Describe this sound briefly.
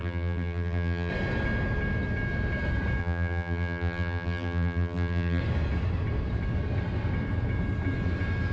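Double-stack intermodal freight train cars rolling past: a steady loud rumble of wheels on rail, with steady high-pitched tones running through it.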